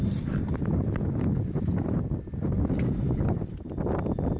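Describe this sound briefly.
Wind buffeting the microphone in gusts, a loud low rumble that rises and falls, with a few light clicks from handling.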